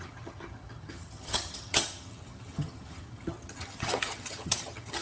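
A cardboard smartphone box being cut open with a small cutting tool and handled: faint scrapes with half a dozen short, sharp ticks and rustles spread over a few seconds.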